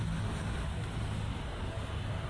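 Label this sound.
traffic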